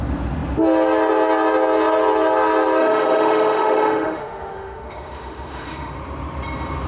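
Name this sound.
freight train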